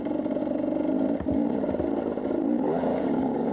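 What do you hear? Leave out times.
Husqvarna TE 300 enduro motorcycle engine running at low revs as it picks its way over loose rock, with many sharp clattering knocks from the bike and stones.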